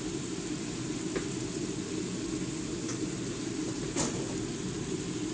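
Pepper-stuffed beef rolls frying in their juices in a non-stick pan: a steady sizzle with a few pops of spitting fat, over a steady low hum.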